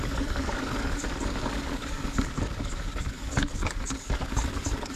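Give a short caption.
Santa Cruz V10 downhill mountain bike ridden fast down a dirt trail: a steady low rumble of wind on the microphone and tyres on dirt, with frequent sharp clicks and clatter from the bike over rocks and roots.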